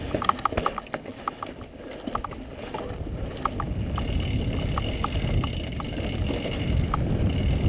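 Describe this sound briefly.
Mountain bike rolling over a rocky dirt trail.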